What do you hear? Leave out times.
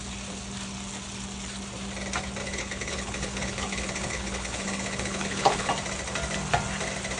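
Ground beef with garlic and mushrooms sizzling in a cast-iron skillet, stirred with a slotted spatula.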